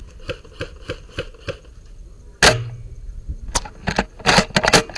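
Airsoft guns firing: a quick run of evenly spaced shots, then a single loud crack about two and a half seconds in, then a burst of sharp cracks near the end.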